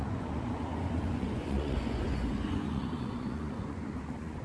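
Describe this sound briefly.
City street traffic: cars driving through an intersection.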